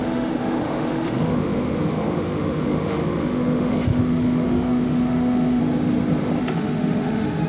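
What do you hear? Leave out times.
Steady machine hum from a 75 kg industrial washing machine and its motor-drive cabinet, with a few sharp clicks scattered through.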